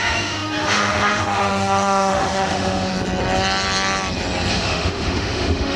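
Radio-controlled Extra 300 model plane's DA-170 twin-cylinder two-stroke petrol engine and propeller. The pitch rises and falls several times as the throttle changes through aerobatic manoeuvres.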